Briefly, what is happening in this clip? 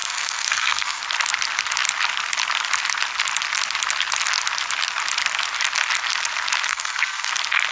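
Steady dense crackling over a hiss, like countless tiny clicks.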